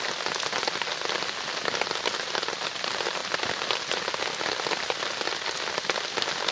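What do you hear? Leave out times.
Steady rain falling, a dense patter of many fine drops.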